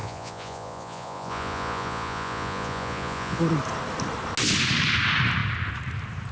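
A Mark II pineapple grenade holding 65 grams of high explosive detonates: one sharp blast about four seconds in, followed by a rolling rumble that dies away over a few seconds. At the start, the rumble of a previous blast is fading out.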